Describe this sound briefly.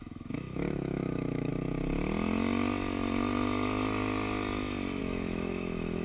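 Dirt bike engine running as the bike rides through sand, its pitch rising and falling in long swells as the throttle is opened and closed, with scattered knocks and clatter from the bike.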